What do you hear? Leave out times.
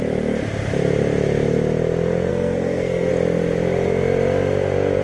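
Motorcycle engine running under way, its note rising and falling with several brief breaks as the rider shifts gears.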